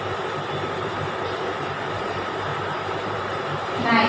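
Steady background hum and hiss of room noise.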